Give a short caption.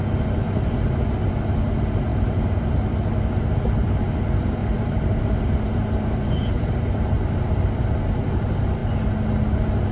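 Kubota KX040-4 mini excavator's diesel engine running steadily, heard from the operator's seat, as the hydraulics work the arm and bucket to scoop and dump soil.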